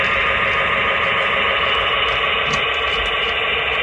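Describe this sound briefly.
Model freight train running on the layout, its locomotive's engine sound coming thinly through a small speaker as a steady drone, with faint clicks over it.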